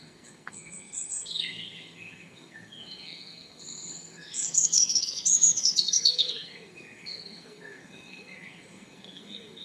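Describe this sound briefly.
Wild songbirds singing and chirping.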